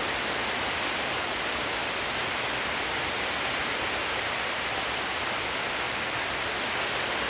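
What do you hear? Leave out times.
Steady rushing of sea surf, swelling and easing gently now and then.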